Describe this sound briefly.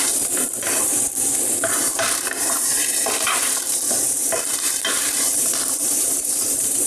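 Chopped onions sizzling in oil in a nonstick frying pan as they brown, stirred with a wooden spatula that scrapes and taps the pan.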